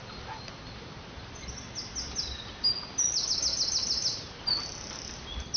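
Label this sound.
bird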